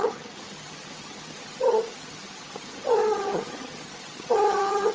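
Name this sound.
cat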